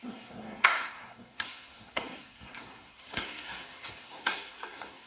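Three-week-old American Bully puppies scuffling and moving about together: irregular soft knocks and scratches, roughly one every half second, the loudest about half a second in.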